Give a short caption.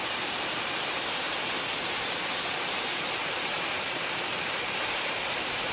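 A waterfall's steady rush of water pouring over rock and splashing into a pool.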